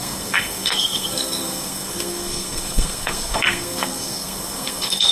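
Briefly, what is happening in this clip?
Billiard balls and the small pins of five-pin billiards clicking and clinking on the table.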